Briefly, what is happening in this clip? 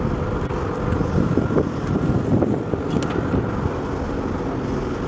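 Small unmanned crop-spraying helicopter running steadily with a constant droning hum, with wind on the microphone.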